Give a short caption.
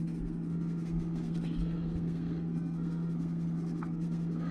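A steady low hum, with a few faint scratchy sprinkles and rustles from a shaker can of Creole seasoning being shaken over raw fish fillets in a glass dish and hands rubbing the spice in.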